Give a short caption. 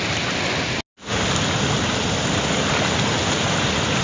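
Fast river water rushing below a weir's open sluice gates, heard as a steady, even rush of noise.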